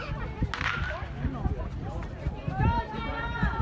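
People's voices calling out across a sports field, with one sharp crack less than a second in.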